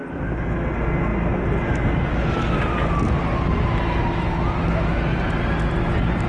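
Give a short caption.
Emergency-vehicle siren wailing.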